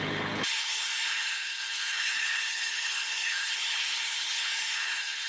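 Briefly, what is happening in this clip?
Wood-Mizer portable band sawmill running, its blade sawing through a poplar log over the steady hum of its engine.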